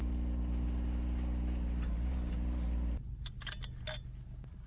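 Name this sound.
utility vehicle engine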